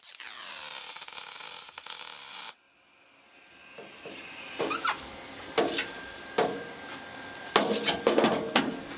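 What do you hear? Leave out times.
MIG welding arc running on aluminium tube seams, crackling and buzzing in welding runs that stop and start.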